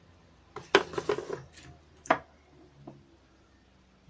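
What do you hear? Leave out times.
Hands handling a phone charger, cable and plastic box trays.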